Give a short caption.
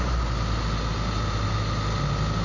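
Vehicle engine idling, heard from inside the cab.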